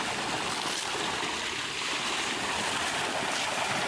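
Steady rushing and splashing water: a pond crowded with baby hybrid magur catfish churning at the surface, with water pouring in from a pipe at the bank.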